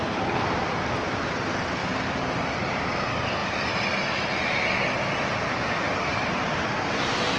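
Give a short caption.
Steady roar of road traffic. Vehicles pass close by in louder swells.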